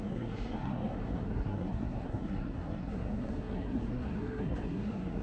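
Underground metro platform ambience: a steady low rumble with no distinct events.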